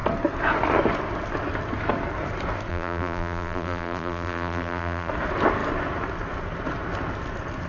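Strawberries cooking in a little water in a pot: a steady sizzle with scattered small pops, swelling louder about half a second in and again about five and a half seconds in.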